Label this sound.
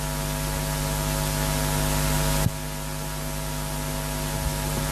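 microphone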